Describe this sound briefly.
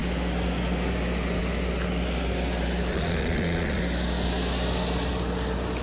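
Steady low mechanical drone with a thin high whine above it, unchanging throughout, like a motor running at constant speed.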